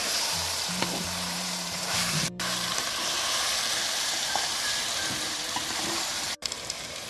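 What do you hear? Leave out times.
Chicken curry in coconut milk simmering in a clay pot: a steady hiss of bubbling and sizzling, broken by a few brief dropouts.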